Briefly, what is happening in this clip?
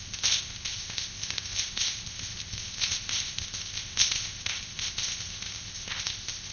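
Teepee-stacked wood bonfire crackling, with frequent sharp pops and snaps over a low steady rumble.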